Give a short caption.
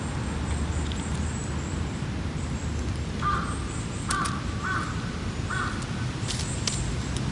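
Outdoor birdsong: a run of high, thin chirps repeating throughout.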